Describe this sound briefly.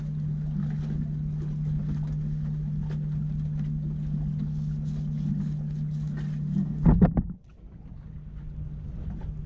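Boat engine running with a steady low drone under wind and water noise.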